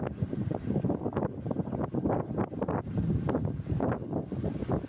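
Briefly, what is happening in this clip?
Wind buffeting the microphone of a camera on a moving vehicle, mixed with steady road and engine noise.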